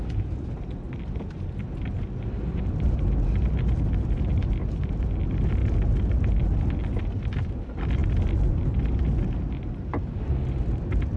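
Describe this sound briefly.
Low rumble of a moving car, road and engine noise, with scattered clicks and knocks.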